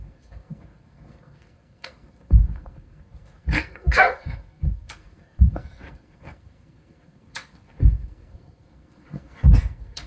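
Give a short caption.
A small child making short growling, animal-like roars in separate bursts, mixed with dull thuds.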